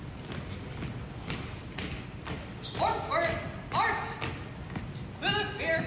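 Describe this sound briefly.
Shouted drill commands echoing in a gymnasium.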